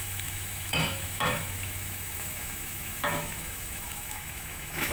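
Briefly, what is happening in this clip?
Half cakes deep-frying in a pan of oil with a steady sizzle, while a metal slotted spoon clinks against the pan again and again as the fried pieces are scooped out.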